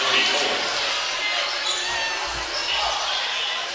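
Indoor gym background: crowd chatter echoing in the hall, with a basketball bouncing on the hardwood floor a few times.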